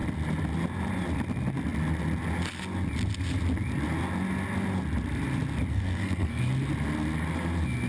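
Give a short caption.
4.2-litre race boat engine running hard through open exhaust stacks, with wind and water rushing past.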